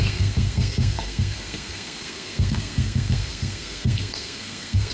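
Felt-tip marker writing a small label by hand: a run of soft, dull taps and clicks of the tip against the drawing surface, in two clusters with a pause of about a second between them.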